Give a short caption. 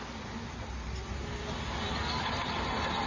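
Crawler bulldozer working: its diesel engine runs steadily and strains louder a couple of times, while the steel tracks clank and squeal.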